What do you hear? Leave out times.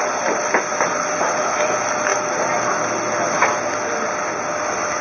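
Scotch fillet steaks sizzling on a hot gas barbecue grill plate: a steady hiss with a few scattered sharp pops and crackles.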